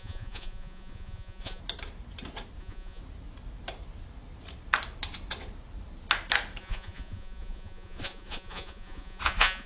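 Hand tap and tap wrench being worked in a rocker stud hole of a Morini 500 cylinder head: irregular sharp metallic clicks and clinks as the tap cuts and is backed off now and then to break the chips. The loudest clicks come about halfway through and near the end.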